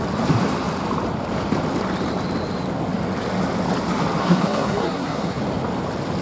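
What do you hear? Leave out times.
Wind and water noise with the low, steady drone of a passing small coastal cargo ship's diesel engine.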